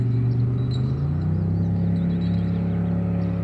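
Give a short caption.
Baja 240 motorboat's V8 engine running at low speed.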